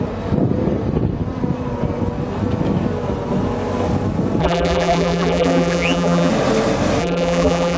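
Boat travel lift's engine running with a steady whine as the lift moves its load. About halfway through the sound suddenly gets louder and harsher.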